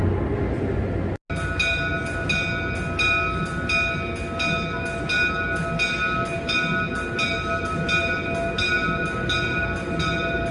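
Amtrak Amfleet passenger coaches rolling past along a station platform: a low rumble with steady high-pitched wheel squeal and an even clicking about one and a half times a second. The sound drops out for an instant about one and a half seconds in.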